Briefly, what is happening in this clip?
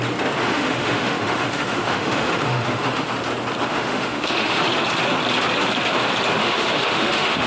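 Steady rain falling, a fine hiss with scattered drop ticks.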